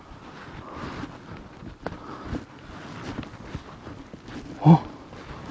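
Footsteps on a dry dirt path strewn with leaves, with a person's breathing while walking; a short startled 'uh?' about four and a half seconds in is the loudest moment.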